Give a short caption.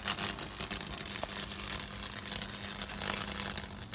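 High-voltage arc from a microwave oven transformer crackling and sizzling as it burns its way across a wet wooden board, over a steady low electrical hum.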